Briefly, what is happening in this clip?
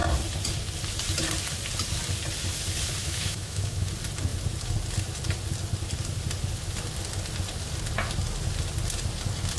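Sliced pork, mushrooms and Chinese long beans sizzling in a wok as a spatula stirs and tosses them, with frequent clicks and scrapes of the spatula against the pan.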